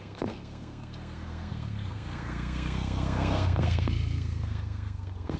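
A motor vehicle passing close by on a dirt track, its engine growing louder to a peak about three and a half seconds in and then fading away. A sharp knock comes early and a few more near the end.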